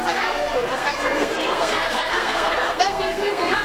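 Voices talking in a classroom: speech with a background of chatter.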